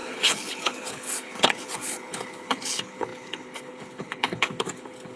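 Irregular clicks and knocks of a manual tyre-changer bead breaker being worked around a motorcycle wheel as the wheel is turned, pushing the tyre bead off the rim. One sharper knock comes about one and a half seconds in.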